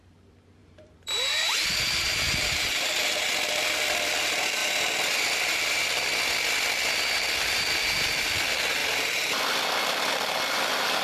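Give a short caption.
Cordless drill spinning a grinding bit in the bolt holes of a steel bracket, enlarging the holes so the bracket sits flush.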